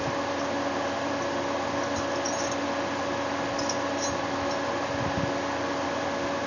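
Electric pedestal fan running with a steady hum and whir. A few brief light clinks or jingles come about two and four seconds in.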